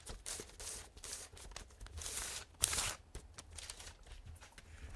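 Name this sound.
baking paper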